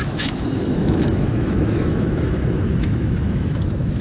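Steady low rumble of wind buffeting the microphone on an open shore, with a couple of sharp clicks of mussel shells being handled right at the start.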